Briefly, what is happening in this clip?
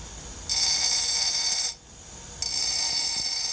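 Bench grinder wheel grinding the shoulders of a spade bit forged from a cobalt steel twist drill: two passes of high-pitched grinding.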